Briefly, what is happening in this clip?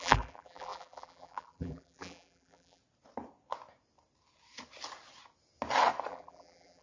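Chef's knife chopping stacked carrot sticks on a towel-covered board.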